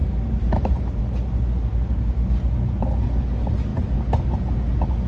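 Steady low background hum with a few faint, scattered clicks and taps.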